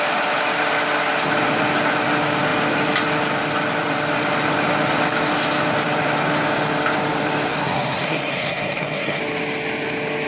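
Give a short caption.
Engine-driven threshing machine running steadily as it threshes Job's tears, a continuous engine drone with a steady hum from the machine.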